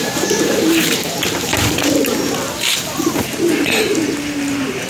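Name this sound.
pigeon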